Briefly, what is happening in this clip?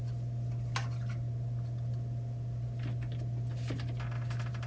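Steady low hum of room noise, with a few faint taps and clicks as a paintbrush, a painted rock and a plastic cup are handled on the table.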